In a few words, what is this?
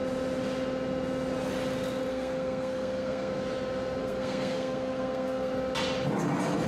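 machine hum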